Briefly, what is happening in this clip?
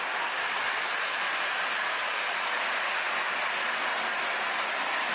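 Several tinplate toy trains, Marx 1666 locomotives and a Canadian Pacific Jubilee tin lithograph set, running together on tubular three-rail track: a steady, unbroken running noise of wheels and motors.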